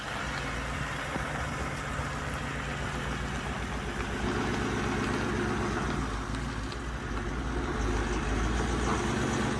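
A four-wheel drive's engine running at low speed on a dirt track, with tyre and road noise, heard from the cab with a window open. The engine note steps up about halfway through.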